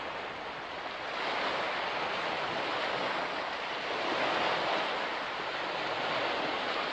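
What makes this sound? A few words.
waves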